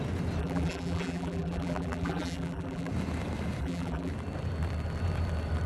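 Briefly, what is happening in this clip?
EMD GP35 diesel locomotives running as a tank-car train moves.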